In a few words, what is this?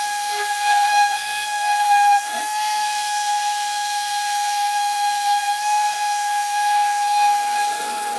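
orbital sander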